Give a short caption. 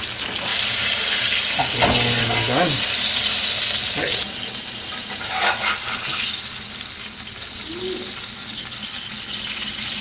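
Butterflied rainbow trout sizzling steadily as it pan-fries in hot fat in a cast-iron skillet, with a few scrapes and clinks of a metal spatula against the pan as the fish is lifted out.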